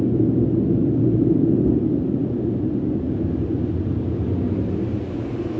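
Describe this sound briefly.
Tunnel car-wash equipment heard from inside the car's cabin as one steady rushing noise.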